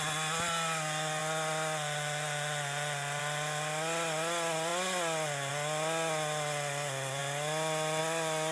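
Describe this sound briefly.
Husqvarna 394XP two-stroke chainsaw running at full throttle as it cuts through a thick felled klumpit trunk, its pitch wavering under load.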